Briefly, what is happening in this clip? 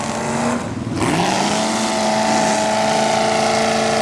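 Lifted mud trucks' engines revving hard under load, pitch swinging up and down.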